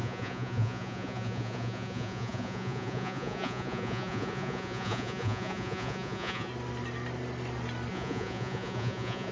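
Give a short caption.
Komatsu PC650LC excavator's diesel engine running steadily under working load while its single-tooth ripper tears through earth and rock, with brief scrapes and knocks of rock against the steel now and then.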